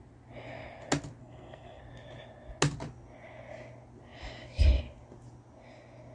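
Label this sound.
clicks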